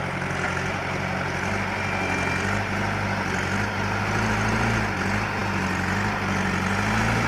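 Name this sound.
backhoe loader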